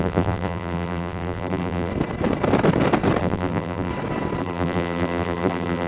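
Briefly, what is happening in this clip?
Helicopter noise heard from aboard the aircraft: a steady high whine over continuous rotor and engine rush, with a few louder buffeting stretches.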